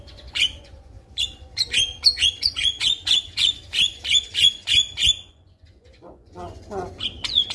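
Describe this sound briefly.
Male Javan myna singing: two single notes.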